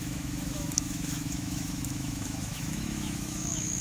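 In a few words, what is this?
straight razor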